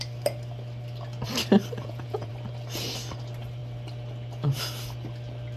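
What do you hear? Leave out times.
Two German Shepherds licking sticky peanut butter out of a small plastic cup: scattered wet licks and smacks against a steady low hum.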